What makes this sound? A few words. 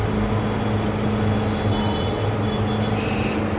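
hum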